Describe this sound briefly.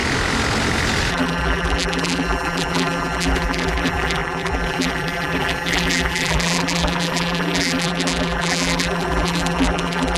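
Briggs & Stratton LO206 single-cylinder four-stroke kart engine running hard on track, its pitch rising and falling with the throttle through the corners and straights.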